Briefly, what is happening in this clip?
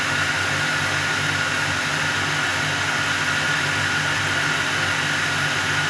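Steady hum and hiss with a faint high whine, with no change in level and no birdsong or other distinct events.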